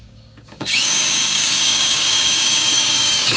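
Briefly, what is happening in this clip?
Cordless drill boring holes in a Sprinter van's steel body for rivnuts.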